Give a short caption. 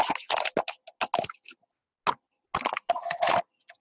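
Irregular rustling, knocking and clicking from a handheld camcorder being handled and swung around, a string of short uneven bursts with brief quiet gaps between them.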